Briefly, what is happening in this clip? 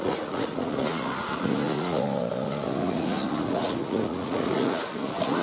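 Enduro dirt-bike engines revving up and down in repeated bursts as riders work their bikes up and over a wooden box obstacle. Several engines are heard at once, their pitch rising and falling throughout.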